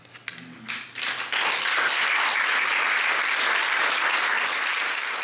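Audience applauding after a reading. A few first claps come about half a second in, then full applause builds and slowly tapers off.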